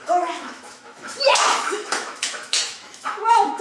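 A woman's voice in short bursts, with a quick run of about five sharp slaps in the middle, like hands clapping or patting.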